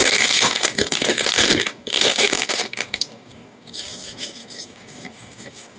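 Foil booster-pack wrapper being torn open and crinkled, loud crackling for about two and a half seconds in two spells. Then come quieter scattered rustles and ticks as the cards inside are handled.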